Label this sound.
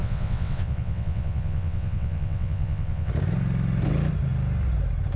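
ATV engine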